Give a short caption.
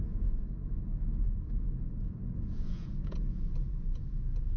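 Car driving in city traffic: a steady low rumble of engine and road.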